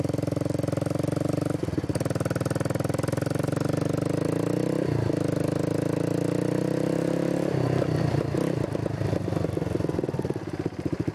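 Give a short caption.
Kawasaki 300cc four-wheeler's single-cylinder engine running loud and steady through an aftermarket DG muffler.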